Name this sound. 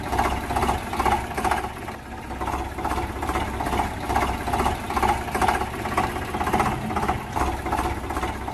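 engine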